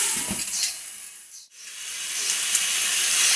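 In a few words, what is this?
frying food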